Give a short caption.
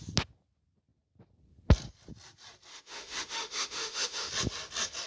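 Wood being sawn by hand.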